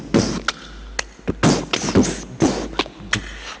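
A man beatboxing a drum pattern into a handheld microphone, imitating a kick drum with a string of short percussive mouth bursts and clicks at an uneven rhythm.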